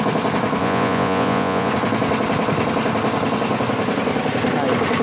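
Honda Vario scooter's engine idling steadily, with an even, fast pulse.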